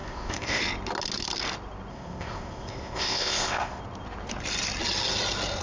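Hot Wheels die-cast toy car scraping and rolling across a flat board surface, in three separate passes of about a second each.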